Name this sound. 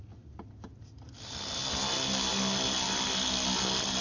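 cordless drill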